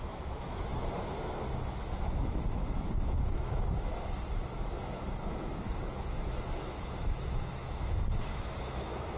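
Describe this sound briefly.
Airbus A350-1000's Rolls-Royce Trent XWB jet engines rumbling low and loud on the landing roll, swelling several times.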